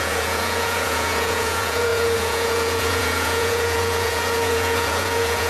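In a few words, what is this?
motor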